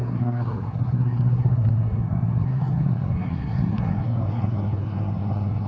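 A loud, steady low rumble that continues throughout, with a brief faint voice near the start.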